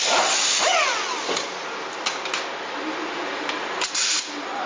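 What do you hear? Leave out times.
Pneumatic right-angle grinder with a small abrasive disc, whining at high speed while it strips rust from a car's rocker panel, its pitch dipping and recovering as it is pressed to the steel.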